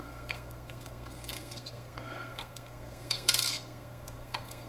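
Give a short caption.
Small clicks and snips of plastic 3D-printer extruder parts being worked with flush-cutting clippers as the drive gear is freed from the housing.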